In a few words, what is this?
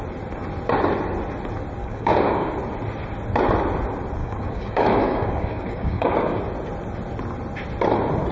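tennis racket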